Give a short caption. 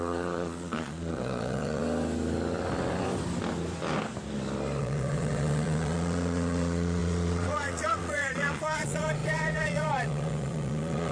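Leyland truck's Cummins L10 diesel engine running under way, heard from inside the cab.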